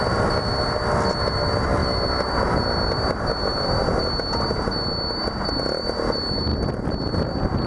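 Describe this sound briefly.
LML scooter engine running while riding.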